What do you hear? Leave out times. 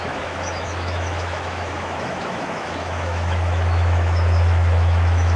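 Steady wash of sea water in a rocky inlet, with faint high bird chirps.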